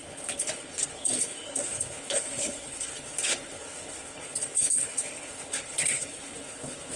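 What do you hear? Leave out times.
Pieces of slate pencil clinking against each other and a metal spoon as they are stirred in a coconut shell.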